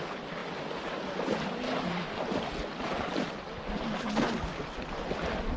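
Shallow, muddy water splashing and sloshing as several people wade through it and plunge bamboo cone fish traps into it, with a louder splash about four and a half seconds in.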